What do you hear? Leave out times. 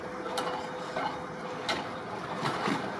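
Dockside electric hoist lowering a wooden sailboat on slings into the water: a steady motor whine with many irregular clicks and ticks from the hoist mechanism.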